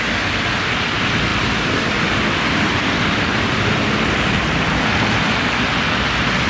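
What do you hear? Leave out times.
Street traffic on a slushy, wet road.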